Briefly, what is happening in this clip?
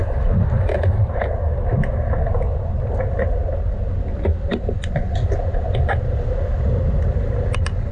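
Bicycle on the move.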